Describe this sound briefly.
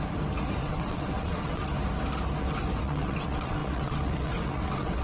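A puppy biting and chewing a raw carrot.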